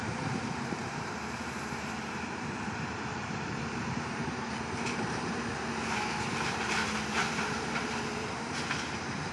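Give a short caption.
Diesel engines of two working crawler excavators, a JCB and a Volvo, with a dump truck nearby, running steadily under load while digging and swinging. The drone holds an even pitch, broken by a few sharp knocks and clanks.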